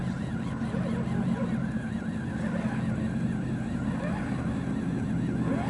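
Electric motor and gear drive of an RC scale crawler truck whining steadily as it crawls up a loose gravel slope, with a wavering higher-pitched sound over it.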